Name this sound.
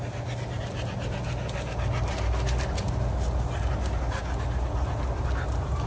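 dog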